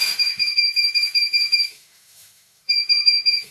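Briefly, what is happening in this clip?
CNY E900 computerized embroidery machine's control panel beeping at each button press.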